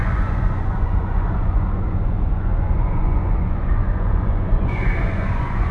Lörick, Düsseldorf, Deutschland - Düsseldorf, GGS Lörick, gym hall
Inside the gym hall of an elementary school during a school break. The sound of the childrens voices reverbing in the empty space with the soft humming of the ventilation and some clicks from the neon lights. To the end some distant attacks at the window and wooden door and the ringing of the gym's door bell.
This recording is part of the intermedia sound art exhibition project - sonic states
soundmap nrw -topographic field recordings, social ambiences and art places